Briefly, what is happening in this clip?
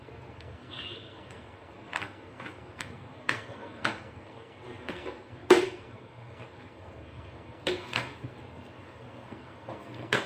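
Objects such as a TV remote being picked up and set back down on a wooden TV stand while dusting: about a dozen light knocks and clacks, several in quick pairs.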